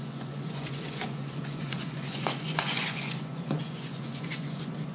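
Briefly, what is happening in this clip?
Paper booklets and box packaging being handled: irregular rustling and sharp little clicks that come and go, over a steady low hum.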